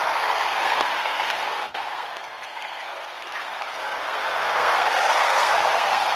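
Steady rushing noise of road traffic, dipping about two seconds in and swelling again toward the end.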